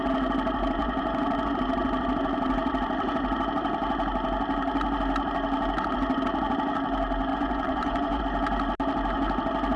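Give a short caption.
ATV engine running at a steady low speed, a constant drone that holds its pitch throughout.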